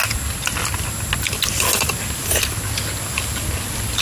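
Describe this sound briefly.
People eating boiled shrimp with chopsticks: chewing, with scattered sharp clicks and cracks of shells and chopsticks, over a low steady rumble.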